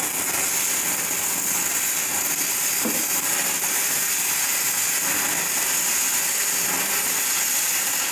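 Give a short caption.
Stick-welding arc of a 3/32-inch E6010 electrode burning at 80 amps DCEP on mill-scaled mild steel plate. It starts suddenly as the arc is struck and burns steadily.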